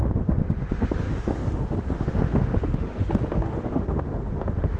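Engines of a twin rear-engined jet airliner at high power as it rolls away down the runway: a loud, ragged low rumble full of crackle, with wind buffeting the microphone.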